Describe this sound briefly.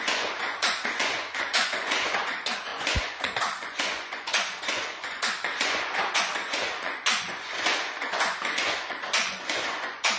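Table tennis forehand topspin drill: a rapid, steady stream of sharp clicks and taps as the ball is struck with a hard DHS Hurricane 2 Neo rubber and bounces on the table.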